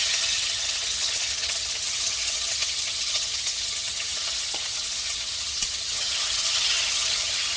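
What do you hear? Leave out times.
Raw shrimp sizzling as they are dropped one by one with metal tongs into a hot wok greased with olive oil cooking spray, with small clicks along the way.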